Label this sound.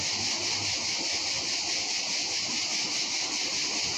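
insects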